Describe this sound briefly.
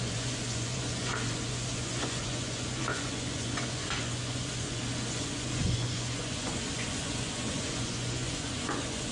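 Chef's knife striking a plastic cutting board while cutting onion and garlic: about ten sharp knocks, spaced irregularly. Under them runs the steady sizzle of vegetables frying in oil and a low steady hum.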